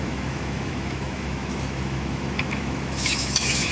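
Fried potato tikkis set down one at a time on a plastic plate, with a light tap at the start and fainter taps in the middle, over a steady low hum. A short rustling hiss comes near the end.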